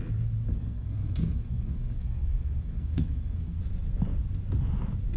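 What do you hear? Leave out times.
A steady low rumble, with a handful of sharp clicks from plastic push-pin body clips being worked into the car's rear spat beside the exhaust finisher.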